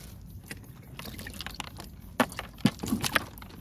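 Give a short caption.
Water sloshing and dripping in a cooler as a hand moves through it among fish and plastic bottles.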